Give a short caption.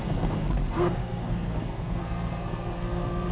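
Car engine heard from inside the cabin at speed on a race track, accelerating hard with its pitch rising.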